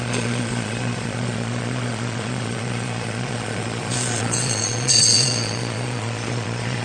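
Steady low electrical hum from running equipment, with a few brief clicks and a short rustle about four to five seconds in.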